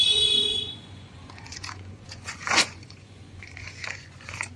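Dry roots and potting soil crackling and snapping as hands tear apart and crumble a root-bound garlic vine root ball, with scattered sharp snaps, the loudest about two and a half seconds in. At the start a high-pitched tone sounds for about a second.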